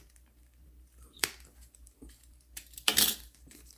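Thin adhesive glue sheet and its backing paper being handled and peeled with fingers and a craft-knife tip: one sharp click about one and a half seconds in, then a short crackle of small clicks about three seconds in.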